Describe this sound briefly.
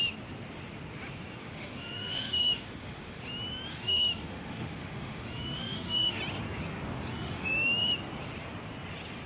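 Sooty, noddy and fairy terns calling.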